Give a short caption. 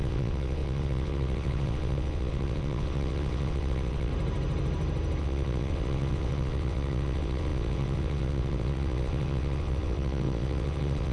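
Helicopter engine and rotor running steadily in flight, heard inside the cockpit as a loud, even drone that does not change.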